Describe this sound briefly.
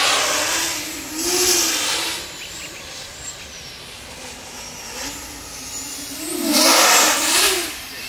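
X-Class FPV racing quadcopter on 12S power with Xnova 350Kv motors, buzzing in flight, its pitch rising and falling constantly with throttle.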